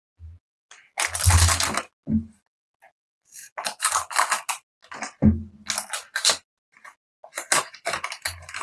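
Trading card pack wrapper and cards being handled. Several short bursts of crinkling and tearing, the longest about one and a half seconds in, with a few soft knocks.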